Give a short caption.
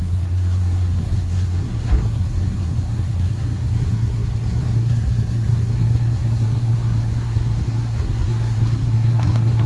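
Plymouth Valiant's 225 slant-six engine running steadily as the car backs slowly out of the garage.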